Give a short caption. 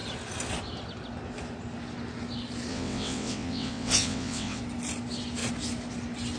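Small hand spade cutting and scraping into garden soil around the base of a tomato plant: faint scattered scratches and crunches.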